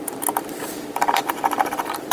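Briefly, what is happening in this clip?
Metal parts of a vintage Anchor hand plane being handled and fitted.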